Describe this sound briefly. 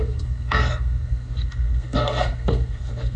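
Chocolate batter being poured and scraped out of a stainless-steel stand-mixer bowl into a silicone loaf mould: a few sharp knocks of the metal bowl.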